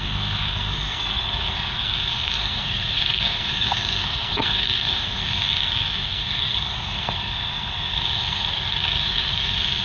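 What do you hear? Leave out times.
Night-time chorus of insects and frogs: a steady high-pitched insect drone with scattered short frog calls.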